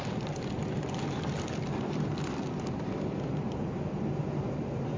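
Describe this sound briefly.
R142 subway car running between stations, heard from inside: a steady low rumble of wheels on rail.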